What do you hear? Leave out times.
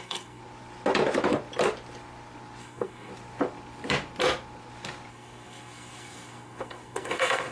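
Hard plastic clicks and knocks as the clear cyclone bin of a Dyson DC05 vacuum is fitted back into the body and the handle is latched down over it, with the motor off.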